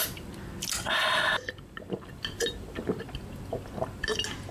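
A person drinking water from a glass jar: two loud breathy rushes of air near the start, the second about half a second long, then small wet mouth clicks and swallows as he sips again.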